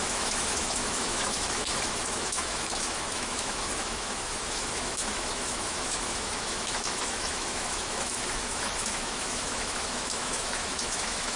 Thunder Rush. 28 July 2021
Heavy rain followed by a blast of thunder that 'rushes' away and fades. I've left enough room for an audio edit to fit your project. Enjoy. On playback, there seems to be a very high pitched 'tick' in places. This is NOT part of the original recording and is NOT included when 'Downloaded'. I think this must be a slight fault on the web site.
thunder, Rain, Rolling